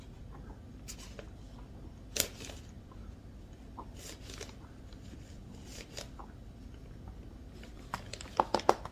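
A woman sipping through a plastic straw from a paper drink carton: scattered small clicks, sips and crinkles. A few sharp lip smacks come near the end, then a short loud vocal sound from her.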